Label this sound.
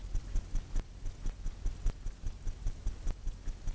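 paintbrush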